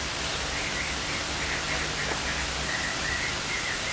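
Steady hiss of background noise from an old analogue videotape transfer, with a faint high tone coming and going.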